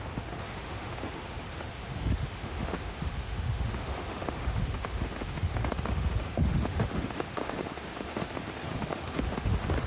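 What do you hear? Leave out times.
Steady rain falling on wet paving, grass and trees.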